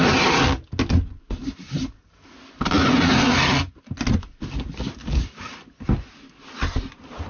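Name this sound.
tape dispenser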